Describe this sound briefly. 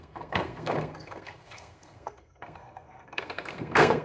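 Irregular knocks, clicks and clatter of objects being handled, in clusters with short pauses between, under a faint steady high tone.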